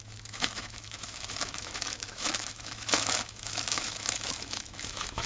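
Clear plastic zip-top bag crinkling and rustling in irregular bursts as it is squeezed and kneaded by hand to mix casting powder with water inside, with a louder crinkle about halfway through.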